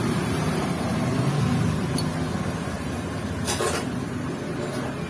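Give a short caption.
Steady low rumble of workshop background noise.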